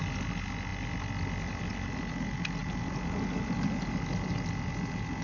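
Kenmore dishwasher running, heard from underneath the unit: a steady low hum from its pump motor and water inside, with a thin steady whine over it. A single sharp click about two and a half seconds in.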